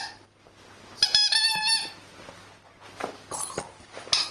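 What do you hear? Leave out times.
Squeaky toy ball squeaking again and again as a puppy chews it.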